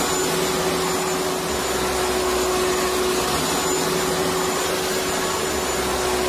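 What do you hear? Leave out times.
Vacuum cleaner running steadily: a constant rush of air with an unchanging motor hum and a faint high whine.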